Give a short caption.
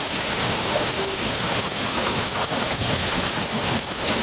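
Heavy rain falling steadily on a concrete slab and on pooled floodwater, an even hiss of many drops.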